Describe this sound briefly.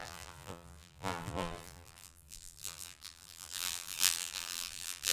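A wrapped pack of trading cards being torn open and its wrapper crinkled by hand.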